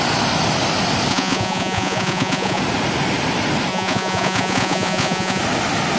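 Small waterfall pouring over rock ledges into a shallow creek: a steady rush of falling water.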